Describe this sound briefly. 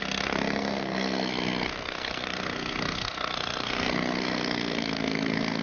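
Riding lawn mower engine running hard through twin upright exhaust pipes.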